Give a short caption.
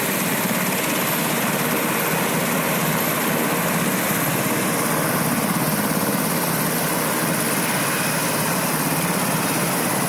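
PZL Mielec S-70i Black Hawk helicopter running on the ground with its twin turboshaft engines and rotor turning, a loud steady running noise before departure.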